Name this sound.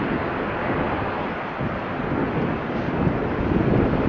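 jet airliner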